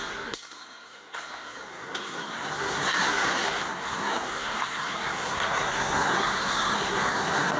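Ice hockey play on a rink: a steady hiss of skate blades scraping the ice, with an occasional sharp click of stick or puck. The sound drops off briefly about half a second in, then returns louder.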